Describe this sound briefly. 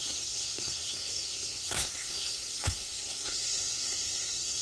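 Machete chopping sugar cane stalks: about a dozen sharp single chops at irregular intervals, with rustling of the cane leaves as stalks are pulled and fall.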